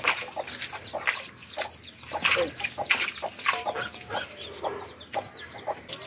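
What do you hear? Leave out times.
Farmyard birds chirping in quick, repeated high calls, with fowl clucking and scattered knocks and clatter throughout.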